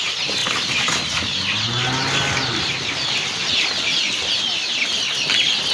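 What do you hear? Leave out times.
A shed full of young desi chicks cheeping constantly: a dense, high chatter of many birds at once.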